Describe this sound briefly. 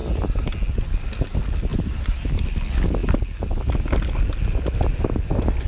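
Mountain bike ridden fast down a dirt forest singletrack: tyres running over the dirt and the bike rattling and knocking over roots and bumps, with a heavy low rumble throughout.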